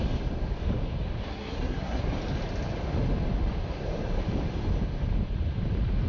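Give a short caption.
Passenger train coach running along the track: a steady rumble with the wheels clattering over the rails, heard at the carriage window.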